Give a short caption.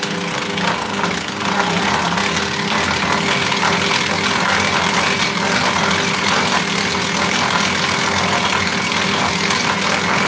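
Ankarsrum Assistent stand mixer running steadily, its motor humming with a clatter of dough as the turning bowl kneads crumbly cookie dough.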